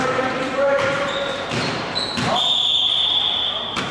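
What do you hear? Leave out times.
Basketball game sounds in a large sports hall: a ball bouncing on the wooden court and sneakers squeaking sharply on the floor, with players' shouts.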